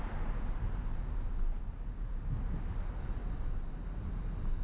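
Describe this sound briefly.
Road traffic passing alongside.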